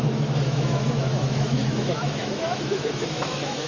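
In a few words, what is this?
crowd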